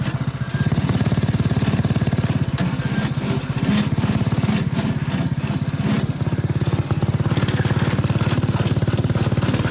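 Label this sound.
go-kart engine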